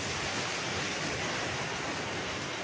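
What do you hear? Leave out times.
Multi-storey building collapsing: a loud, sustained rumble and clatter of falling concrete and brick rubble.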